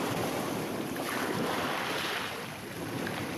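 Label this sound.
ocean waves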